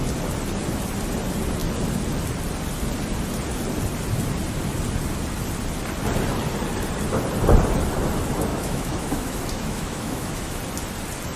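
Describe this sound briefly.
Cyclone-force wind gusting through palm trees with rain, the gusts buffeting the microphone with a low rumble.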